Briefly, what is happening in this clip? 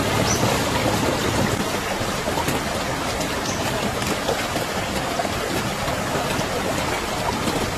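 River water flowing and trickling steadily.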